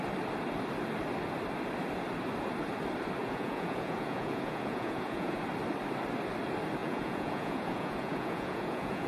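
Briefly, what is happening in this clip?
Rushing mountain creek: a steady, unbroken roar of fast-flowing water over rocks.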